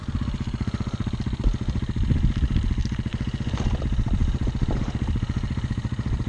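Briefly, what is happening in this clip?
Yamaha dirt bike engine running unevenly on a steep, rocky hill climb.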